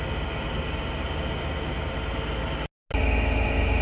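Steady low mechanical hum with a background hiss, cut off abruptly about three seconds in.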